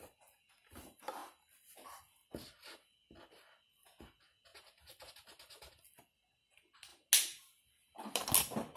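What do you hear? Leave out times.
Felt-tip marker drawing on an index card on a tabletop: short scratchy strokes and light taps of the tip on the paper.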